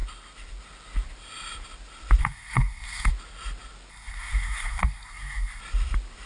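Footsteps in snow, heard as irregular thumps about one or two a second over a low rumble. The two strongest come about a third of the way in and about two-thirds in.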